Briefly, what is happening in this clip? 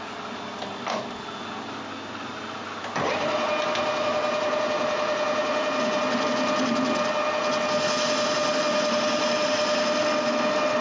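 A few knocks.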